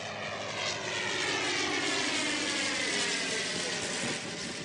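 Engine and propeller of a 1918 Thomas Morse S4-B biplane on a low pass overhead. The drone swells to its loudest mid-pass, and its pitch falls steadily as the aircraft goes over.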